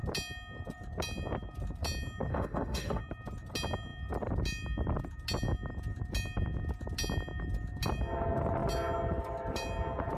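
Wig wag grade-crossing signal ringing its bell, about three strikes every two seconds, as the signal swings for an approaching train. About eight seconds in, the approaching Amtrak P42DC locomotive's horn sounds and holds over the bell, with a low rumble beneath.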